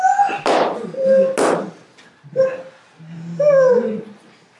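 Young men's voices crying out in short yelps that rise and fall in pitch, with two sharp noisy bursts about half a second and one and a half seconds in.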